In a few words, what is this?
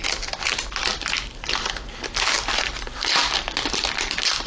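foil wrapper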